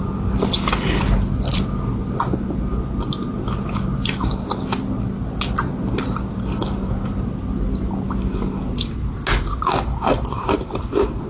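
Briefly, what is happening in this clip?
Close-up chewing of a baked clay ball (edible clay, bolas de barro), with many sharp crunchy clicks over low, wet chewing.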